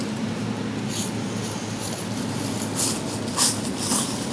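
A macaque foraging in dry leaf litter: a few short, crackly rustles, the loudest about three seconds in and again half a second later, over a steady low background hum.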